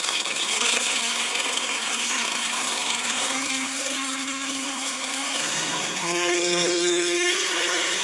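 The RC airboat's small brushless motor (A2212 2200KV) driving its plastic air propeller, giving a steady high whine. The pitch steps up about three and a half seconds in, again about five and a half seconds in and once more near the end as the throttle is opened further.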